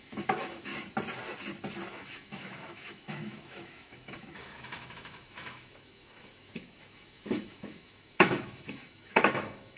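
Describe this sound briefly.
Scattered knocks, clatters and scraping of household things being handled during bread making.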